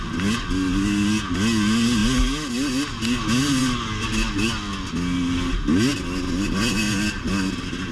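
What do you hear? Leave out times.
2017 KTM 250 XC-W two-stroke dirt bike engine revving up and down again and again as it is ridden off-road, with knocks and clatter from the bike.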